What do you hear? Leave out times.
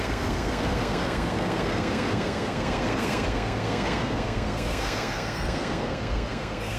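Sotetsu new 7000 series electric train pulling into the station and slowing to a stop. Its wheels clatter over the points and rail joints, with some wheel squeal, in a steady rumble that lasts the whole time.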